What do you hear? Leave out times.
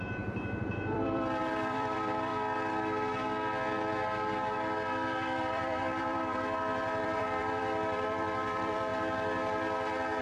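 Diesel locomotive's Nathan P3 air horn.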